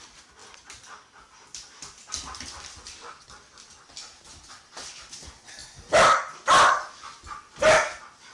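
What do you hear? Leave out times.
Pit bull puppy play-barking at an older dog to get him to play.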